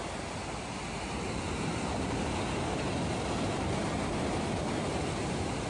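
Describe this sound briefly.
Sea waves breaking on the beach and washing up the shore.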